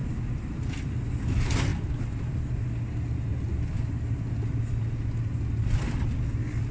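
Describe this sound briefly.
Volvo FH460 truck's 13-litre six-cylinder diesel heard from inside the cab while cruising: a steady low engine drone over tyre and road noise. A few short sharp knocks cut through it.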